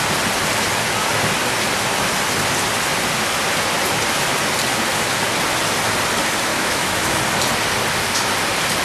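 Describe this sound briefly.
Heavy rain falling steadily on a waterlogged street and shop roofs: a dense, even hiss that keeps up without a break.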